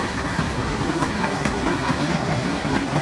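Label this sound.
freight train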